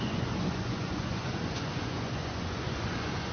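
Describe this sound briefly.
Steady engine and road noise of riding through city traffic.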